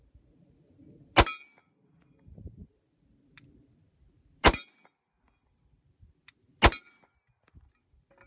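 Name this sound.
pistol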